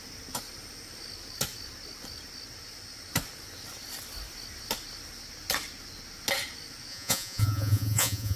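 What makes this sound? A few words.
knocks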